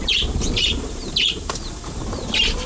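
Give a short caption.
A flock of budgerigars chirping, many short high calls often coming in quick clusters, mixed with wing flapping as they flutter about.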